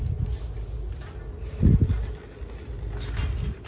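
Steady low hum of store background noise, with one dull thump about two seconds in and faint handling rustles.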